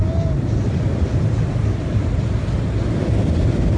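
Steady low rumble of wind and surf, with wind buffeting the microphone.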